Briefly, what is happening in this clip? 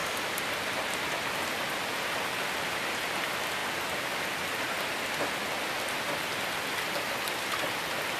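Steady rain falling on wet asphalt and foliage: an even hiss with scattered faint ticks of single drops.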